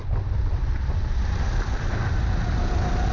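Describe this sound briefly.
Single-cylinder four-stroke 270 cc engine of a Sodikart RX7 rental kart heard on board at racing speed, its pitch rising and falling over and over as it accelerates and lifts through the corners, over a heavy low rumble.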